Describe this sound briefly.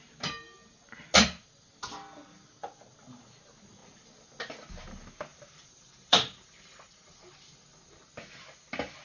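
Pots, dishes and utensils being handled, with scattered clinks and knocks and some water, as in washing up or food preparation.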